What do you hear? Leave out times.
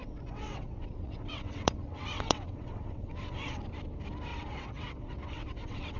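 Many birds calling in short, rising and falling notes over a steady low rumble.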